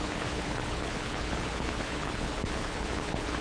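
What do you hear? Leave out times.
Steady hiss of an old film soundtrack, with a faint steady hum and scattered small clicks and pops.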